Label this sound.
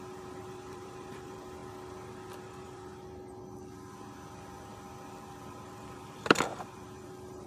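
vehicle engine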